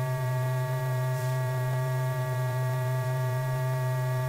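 Steady low electrical hum with a ladder of fainter, higher steady tones above it, typical of hum on an old film soundtrack; nothing else is heard.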